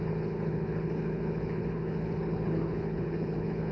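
Boat engine running steadily, an even low hum with no change in speed.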